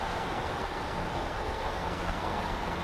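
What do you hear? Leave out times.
Steady waterside wash of wind and sea water along a rocky shore.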